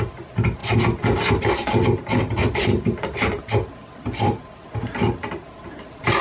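Irregular scraping, rubbing and clicking of metal parts as the Z-axis shaft of a Creality CR-10 3D printer is worked down into its frame by hand.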